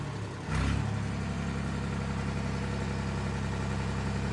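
Ford 3600 tractor engine: a brief loud burst about a second in, then running steadily at idle.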